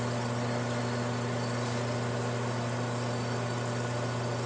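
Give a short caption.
Metal lathe running steadily under power feed with a constant hum, taking a light finishing face cut across a two-stroke 50cc four-wheeler cylinder head to flatten its warped gasket face.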